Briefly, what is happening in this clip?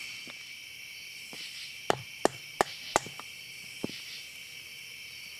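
Sharp wooden knocks in small clusters of three to five: a stick used as a baton striking the spine of a knife to split a piece of wood. Underneath, insects chirp steadily in a high, pulsing drone.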